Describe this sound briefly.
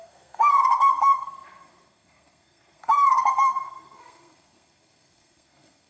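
Zebra dove (perkutut) cooing.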